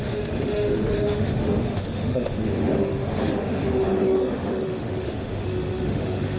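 Camera drone's propellers humming steadily over open air, the pitch sagging a little as it goes.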